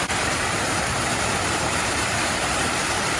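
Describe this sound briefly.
Water spouts jetting from the walls and splashing steadily into a pool, a continuous rushing noise.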